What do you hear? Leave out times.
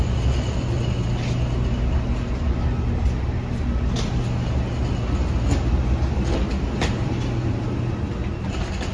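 Loud steady engine rumble with a faint high whine.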